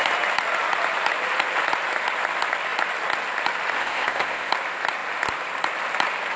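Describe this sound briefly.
Audience applauding, many hands clapping at once.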